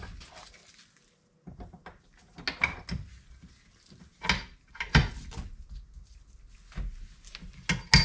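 Rubber mallet tapping a new needle roller bearing into the bore of a Classic Mini top suspension arm held in a vise, a few separate knocks at irregular intervals, to get the bearing started before it is drawn home with threaded bar.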